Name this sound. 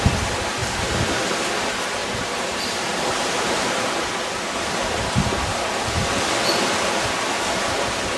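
wind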